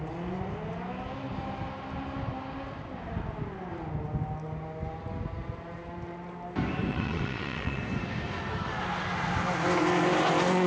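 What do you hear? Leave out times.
Honda Civic VTi rally car's four-cylinder engine at high revs on a stage, the pitch climbing and dropping back again and again through gear changes.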